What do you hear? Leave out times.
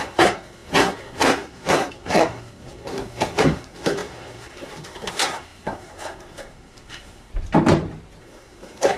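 Flat-pack cot bed parts being handled: wooden panels and a cardboard box knocking and scraping against each other, with stretches of rustling.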